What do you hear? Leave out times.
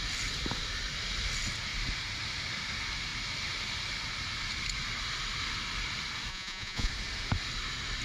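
Steady rushing of a waterfall close by, with a low rumble underneath and a few short clicks and knocks scattered through.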